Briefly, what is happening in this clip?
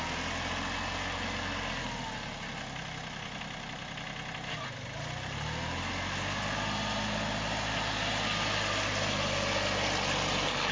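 Compact tractor's engine running as it is driven, its pitch rising and falling repeatedly with the throttle.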